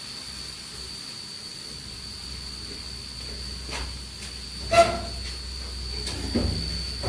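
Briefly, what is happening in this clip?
Scattered knocks and clatters of cookware and utensils around a wok on a gas stove.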